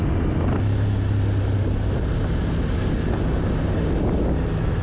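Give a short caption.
Motorcycle being ridden at speed: a steady engine drone under heavy wind noise on the microphone, the engine note shifting to a new pitch a few times.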